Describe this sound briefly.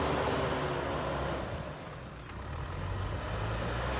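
JCB 3DX backhoe loader's diesel engine running as the front loader bucket works soil.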